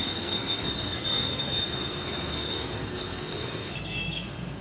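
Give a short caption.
Steady road traffic noise with thin, high horn toots coming and going.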